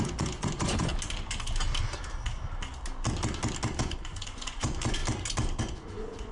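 Airsoft guns firing in quick clusters of sharp cracks, about five or six shots a second, each cluster lasting about a second: near the start, about halfway, and near the end.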